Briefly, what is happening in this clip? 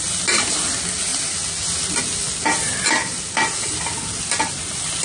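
Vegetables sautéing in a steel pot: a steady sizzle, with a spatula stirring them and repeatedly clicking and scraping against the pot.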